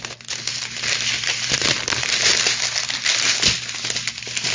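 Small clear plastic bags of diamond-painting drills crinkling as they are handled and shuffled, a continuous fine plastic crackle.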